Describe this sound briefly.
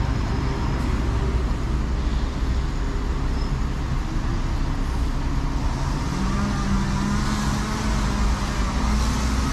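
A motor vehicle engine running steadily over a constant low rumble, its note wavering up and down.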